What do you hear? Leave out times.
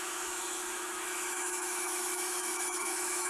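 Blower motor of a Smola / ZC Roasters BC300 fluid-bed coffee roaster running steadily with the heating element off: a rush of air with a steady motor hum. It is at a lower fan setting, drawing about 1 amp.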